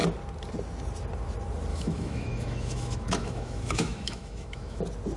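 A red-handled hose cutter cutting through a rubber vacuum hose, the line that runs from the intake to the brake booster, to take out a short section. It gives three sharp clicks, the last two close together near the end, over a steady low hum.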